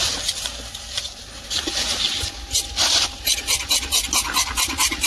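Fabric scissors cutting stretch fabric, the blades snipping in a quick run of sharp clicks, about five a second, from about three seconds in. Before that, soft scratching and rubbing of fabric and paper on the table.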